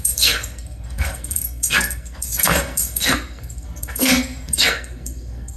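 A small white curly-coated dog sneezing repeatedly: a run of about six short, sharp sneezes, some with a snort in them.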